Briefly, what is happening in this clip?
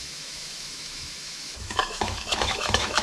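Pancake batter sizzling faintly in a stainless frying pan, with spatula scraping and knocking against the pan.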